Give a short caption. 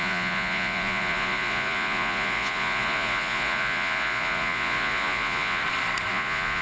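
Mitsubishi Lancer Evolution VIII's turbocharged four-cylinder running hard at track speed, its note climbing and dropping several times with throttle and gear changes, under heavy wind and road noise at the low bumper-mounted camera.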